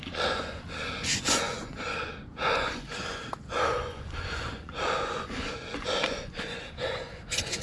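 A person panting hard and out of breath, with quick, even breaths a little under two a second.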